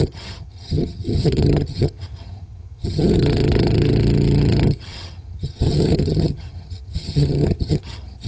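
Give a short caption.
A sleeping French bulldog snoring and breathing through its nose.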